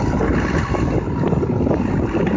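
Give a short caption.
Diesel engine of a Hürlimann Master 165 hp tractor running steadily under load while it pulls a four-furrow Rabewerk reversible plough through the soil, with wind buffeting the microphone.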